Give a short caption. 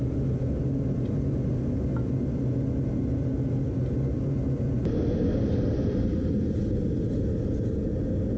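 Wood lathe running while a gouge cuts a spinning walnut handle blank: a steady motor hum under a rough, scraping cutting noise, loudest in the latter part.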